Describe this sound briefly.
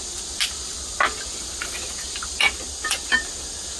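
Scattered sharp clinks and clicks of metal spoons, chopsticks and kitchen scissors against stainless-steel bowls as oxtail meat is cut and eaten, over steady high-pitched insect chirring.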